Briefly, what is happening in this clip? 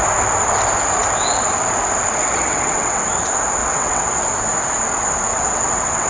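Insect chorus trilling steadily at two high pitches.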